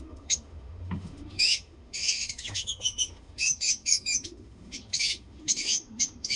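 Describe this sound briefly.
Lovebirds chirping.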